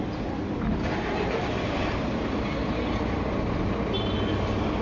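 Steady low rumble of a city street with a single thump about a second in: the LaFerrari's butterfly door shutting.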